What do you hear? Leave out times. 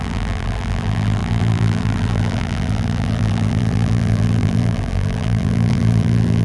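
Yanmar Vio17 mini excavator's small three-cylinder diesel engine running steadily at working speed, with small dips in level now and then.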